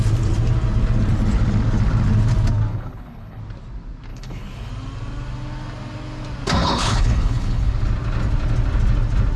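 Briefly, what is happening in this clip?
A turbocharged Ford 302 V8 idles.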